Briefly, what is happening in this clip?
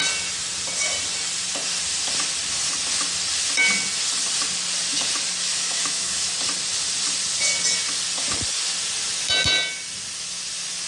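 Chopped dill and onion sizzling steadily as they fry in oil in a metal kadai.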